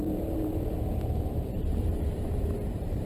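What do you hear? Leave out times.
2009 Ford Mustang GT's 4.6-litre V8 heard from inside the car while lapping a race track.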